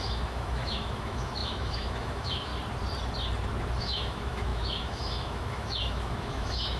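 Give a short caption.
Small birds chirping.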